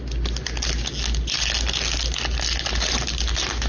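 Foil wrapper of a baseball trading-card pack crinkling and tearing as it is ripped open by hand, a dense run of crackles that is loudest in the middle.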